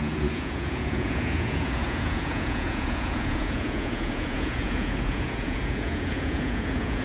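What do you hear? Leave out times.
Street traffic noise at a city crossing, with street trams rolling past on their rails.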